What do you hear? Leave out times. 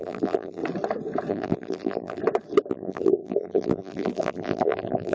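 Underwater sound through a phone's microphone: a dense, continuous crackle of clicks over a muffled low wash.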